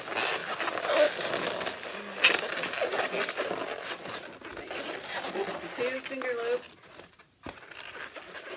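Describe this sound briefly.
Latex twisting balloons rubbing and squeaking against each other and the hands as they are twisted and shaped.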